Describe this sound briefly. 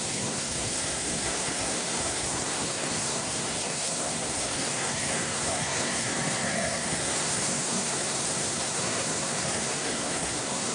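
Waterfall: water pouring steadily over rock ledges in a constant, even rush.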